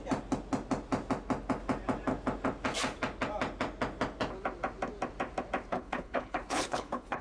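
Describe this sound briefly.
Small hammer tapping rapidly and steadily on the fiberglass hull and deck of a Leopard 45 catamaran: a tap test listening for hollow-sounding spots that could be voids, delamination or dry fiberglass, against the solid thud of well-bonded laminate.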